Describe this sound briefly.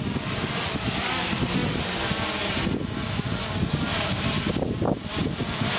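DJI Mavic Pro quadcopter's propellers whining, the pitch wavering as the motors keep adjusting against strong gusts, over a gusty wind rumble on the microphone.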